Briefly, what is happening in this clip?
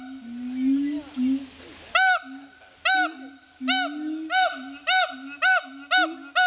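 Siamangs calling. A lower, wavering hoot comes first.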